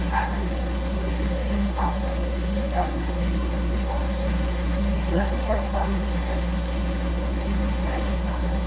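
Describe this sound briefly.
Steady electrical mains hum on the microphone feed.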